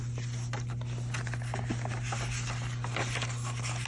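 A paperback picture book being handled and its cover opened: soft paper rustling with a few light taps, over a steady low hum.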